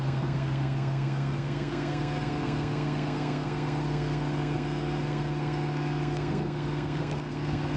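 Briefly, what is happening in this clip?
Fire engine's motor running steadily at raised speed.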